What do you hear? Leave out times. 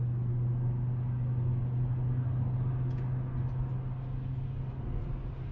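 Car driving on the road: a steady drone of engine and road noise.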